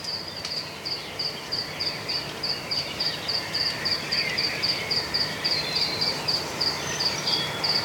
Soundscapes > Nature
Late June Suburban Soundscape
Time period represented here is approximately 03:50 to 05:40 on 26th June, 2025. Sunrise was at 04:42. A cricket (I don't know the species, but will amend this description if I am able to determine this) can be heard from the start as well as distant birds. The first birds to be heard close by are Eurasian magpies. Others that can be heard include common wood pigeon, carrion crow, common blackbird, dunnock, house sparrow and great spotted woodpecker. The microphones were fixed to stems of a Buddleia close to an oak tree in a residential area that can be considered suburban. Recorded with a Zoom F3 and Earsight Standard Stereo Pair of microphones.